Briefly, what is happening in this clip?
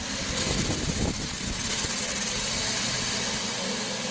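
LMS Black Five steam locomotive 45305 moving slowly, with loud hissing from its open cylinder drain cocks and exhaust beats.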